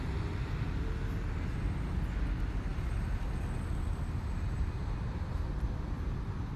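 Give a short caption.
Street traffic noise: vehicles passing on a road as a steady rumble.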